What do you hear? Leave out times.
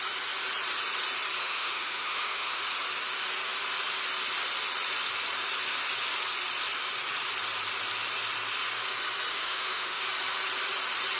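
Ferrex angle grinder running steadily with an abrasive disc held against the edge of a 1 mm 304 stainless steel plate, giving a continuous high grinding noise. It is taking off the sharp corners and the burrs left by the bevel shear.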